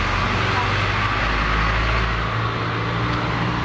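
Motor vehicle engine running, a steady low hum over road-traffic noise; the deepest rumble falls away about two and a half seconds in.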